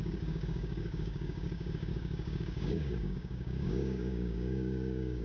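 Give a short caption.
Kawasaki ZX-10R's inline-four engine running loud, its pitch shifting a few times as the bike rolls to a stop.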